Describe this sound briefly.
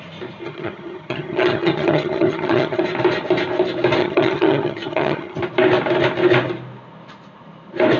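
Hand hacksaw cutting lengthwise through a 6-inch PVC pipe with quick back-and-forth strokes, in three spells with short pauses between. A steady ringing tone runs under the strokes.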